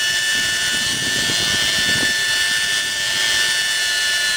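Homemade turbocharger-based turbojet engine running steadily: a constant high-pitched whine over a rushing hiss.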